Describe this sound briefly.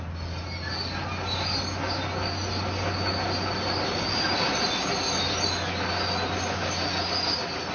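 Small crawler bulldozer working: its diesel engine runs steadily under load while the steel tracks squeal and clank over crushed rock fill.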